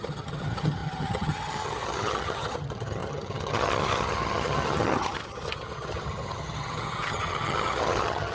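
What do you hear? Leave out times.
Radio-controlled toy 1957 Chevy car's small electric motor and gears whining as it drives over asphalt, getting louder and fading several times as it runs nearer and farther.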